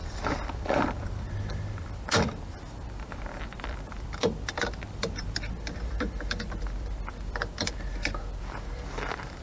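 Metal clicks and light scrapes of a screwdriver and small steel springs against drum brake shoes and back plate as the shoe springs are worked into place. There is one sharp, loud click about two seconds in, then scattered lighter clicks.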